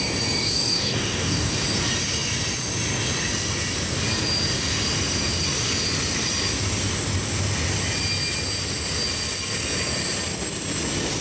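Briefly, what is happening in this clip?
Freight cars rolling past: a steady rumble of steel wheels on the rail, with high, thin wheel squeals that come and go.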